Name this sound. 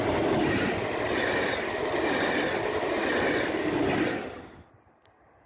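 train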